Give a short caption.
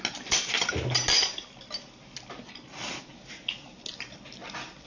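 Dishes and cutlery clinking and knocking at a dinner table.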